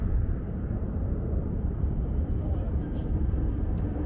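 Open-air rooftop ambience: wind rumbling on the microphone over a steady wash of city noise from the streets far below, with faint voices of people nearby.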